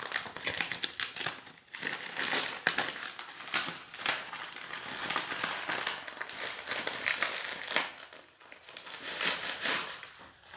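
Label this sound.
plastic wrapping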